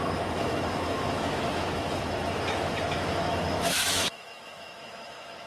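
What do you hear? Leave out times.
Autorack freight cars rolling steadily past close by: a dense rumble of steel wheels on rail with thin, steady squealing tones.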